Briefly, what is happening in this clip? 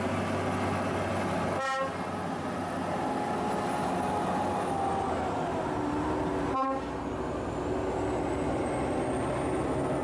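Heavy Volvo FH16 coal-haul trucks with 16-litre straight-six diesels driving past under load, engines running loud and steady.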